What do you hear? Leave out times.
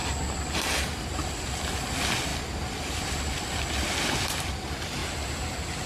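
Leaves and branches rustling and swishing as a person pushes into a dense leafy bush.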